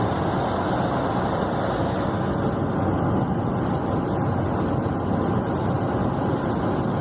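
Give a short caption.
Steady drone of a Cessna 208B Grand Caravan's turboprop engine and propeller, heard inside the cockpit.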